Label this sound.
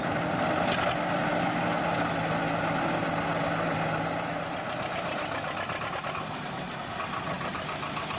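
diesel engine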